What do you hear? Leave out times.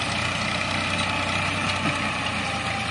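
Diesel tractor engine running steadily while pulling a trolley loaded with harvested wheat.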